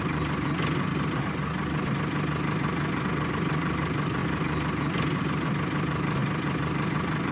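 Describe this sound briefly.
Small electric motor of a DIY model tractor running steadily.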